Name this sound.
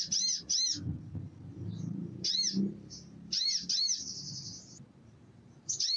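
sunbird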